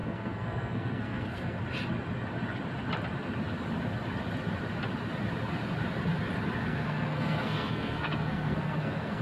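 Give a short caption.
Steady engine and tyre noise from inside a moving car's cabin, a low hum with a few faint clicks.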